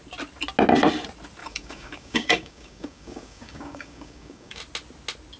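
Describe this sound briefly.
Drinking and table sounds: a few swallows of beer from a glass.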